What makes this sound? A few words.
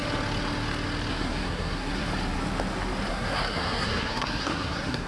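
car engine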